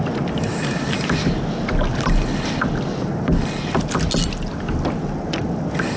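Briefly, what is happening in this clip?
Sea water lapping and slapping against a kayak hull.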